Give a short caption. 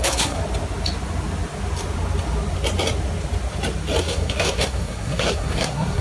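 Dwarf hamster's claws scratching and scrabbling on the maze walls as it climbs and crawls: irregular light clicks and scrapes over a low steady hum.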